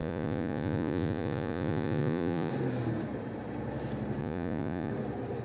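Mercedes-Benz O 530 Citaro city bus running under way, heard from inside the passenger cabin: a steady engine and road drone whose low humming note drops away about three seconds in.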